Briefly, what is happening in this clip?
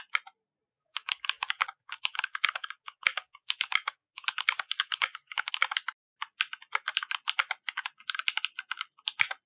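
Fast typing on a 65% Canoe Gen 2 custom mechanical keyboard fitted with EVA Frankenswitches and GMK First Love keycaps. Dense runs of keystrokes come in spurts, with a few short pauses.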